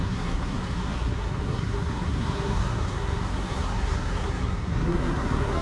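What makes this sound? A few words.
motorcycle ride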